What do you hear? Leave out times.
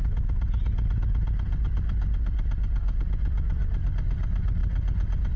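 Small fishing boat's engine running steadily, loud and close to the microphone.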